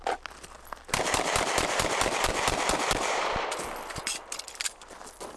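SIG M18 9 mm service pistol fired in rapid strings of shots: quick firing starts about half a second in, thins out to scattered shots around three and a half seconds in, and picks up again near the end.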